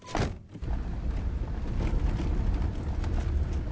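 A car door pulled shut with a single thunk, then the car driving on a dirt road heard from inside the cabin: a steady low rumble of engine and tyres.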